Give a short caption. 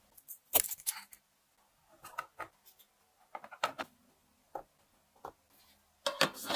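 Close-up handling of crisp baked butter cookies and clear plastic boxes: short clicks, taps and scrapes.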